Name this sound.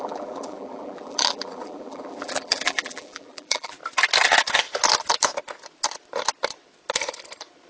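hand tools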